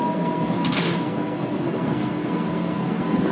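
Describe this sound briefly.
Resistor-controlled electric commuter train running between stations. A steady rolling rumble carries a thin steady hum.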